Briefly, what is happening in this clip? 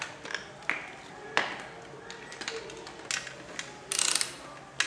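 Hands handling an analog multimeter and its test leads: a scattered series of small plastic clicks and knocks.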